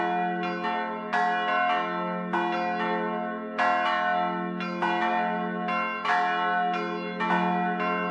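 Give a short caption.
Three church bells pealing in a steady, repeating rotation. The strikes come in quick succession and their ringing tones overlap into a continuous sound.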